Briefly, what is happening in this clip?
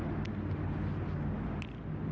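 Sharp slaps of a volleyball being hit during a rally, several times.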